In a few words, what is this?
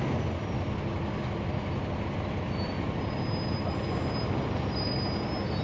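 bus engine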